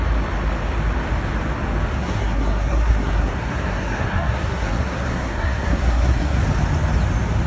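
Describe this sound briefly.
City street traffic.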